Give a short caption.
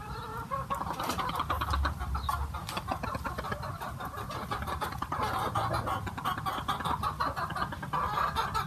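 Chickens clucking in a long, rapid run of calls.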